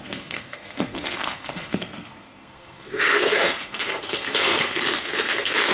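Craft materials rustling and crinkling as they are handled, with light taps and clicks; the loudest rustle comes about three seconds in, after a brief quiet moment.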